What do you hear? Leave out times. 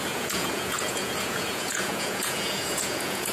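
Close mouth sounds of chewing crisp mango slices.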